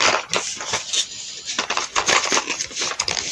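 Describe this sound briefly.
Hands handling plastic fidget toys and small cardboard packaging: scattered small clicks.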